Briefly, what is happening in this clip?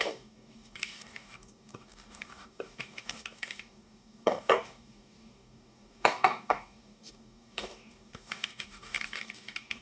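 A silicone spatula and a metal spoon scraping thick hummus into a glass dish: uneven scrapes and clinks, with a few sharper knocks of utensil on the dish.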